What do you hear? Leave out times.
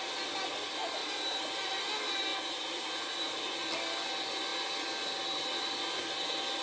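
Electric hand mixer running steadily, its beaters whirring through cake batter in a bowl, with an even high motor whine.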